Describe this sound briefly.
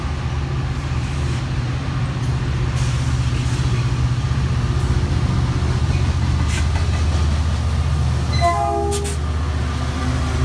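Diesel locomotive's multi-chime air horn sounding four separate blasts.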